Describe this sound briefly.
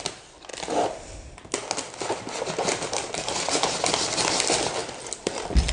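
Packing paper crinkling and rustling as it is handled and pulled out of a cardboard box.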